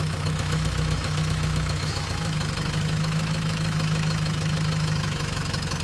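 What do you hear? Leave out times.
Land Rover Santana 109 Series III engine idling steadily.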